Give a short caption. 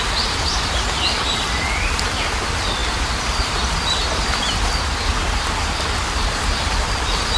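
Night outdoor ambience.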